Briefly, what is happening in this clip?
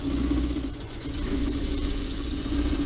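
Wood lathe running, with hand sanding of the spinning wooden workpiece making a loud rasping hiss over the motor hum.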